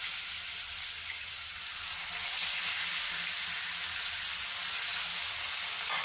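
Marinated pearl spot fish sizzling steadily as they shallow-fry in hot sunflower oil, with more fish laid into the pan. The sizzle swells briefly about two seconds in.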